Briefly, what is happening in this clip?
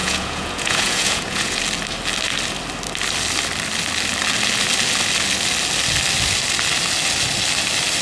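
Water jets and mist nozzles of a ground-level splash fountain hissing and spattering onto paving.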